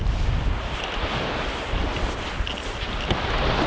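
Wind buffeting the microphone over a steady wash of small surf, with a single sharp click about three seconds in.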